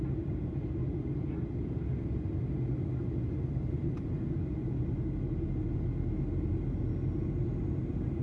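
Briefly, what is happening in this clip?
Steady in-flight cabin noise of a Boeing 737-800 heard from a window seat beside the engine: the deep drone of the CFM56-7B turbofan and airflow rush, with a faint steady whine.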